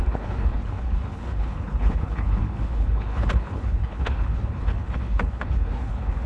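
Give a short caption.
Scattered small clicks and rustles of wiring being tucked under the car's carpet and trim, over a steady low rumble.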